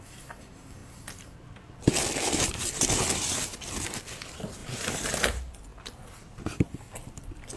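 A burst of rustling and crinkling, like paper or a wrapper being crumpled or handled close up, starting about two seconds in and lasting about three and a half seconds, with scattered light clicks before and after.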